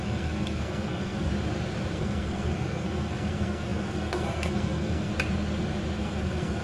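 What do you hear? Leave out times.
Steady low kitchen hum with a few light clicks of a ladle against the steel pot and bowl as thick kheer is ladled out.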